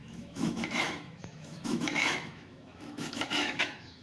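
Kitchen knife slicing through a tomato and scraping on a cutting board: three drawn strokes about a second apart, each lasting about half a second.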